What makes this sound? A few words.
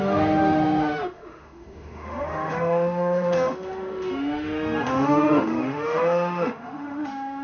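calf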